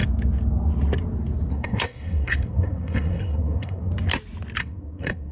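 A hand staple gun firing staples through plastic sheeting into a wooden frame: two sharp snaps about two and a half seconds apart, with a few fainter clicks between and after.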